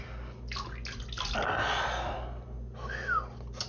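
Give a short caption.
Water splashing and dripping in a sink as a shaving scuttle is handled, with several sharp clicks and knocks.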